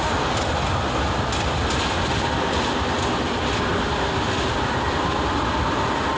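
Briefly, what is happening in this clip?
Iyotetsu electric train running along the track, heard from inside the carriage.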